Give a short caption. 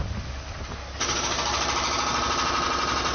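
Outdoor rumble with a low hum.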